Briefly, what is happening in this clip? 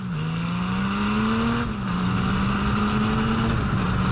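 2014 Honda Valkyrie's flat-six engine pulling away and accelerating through the gears.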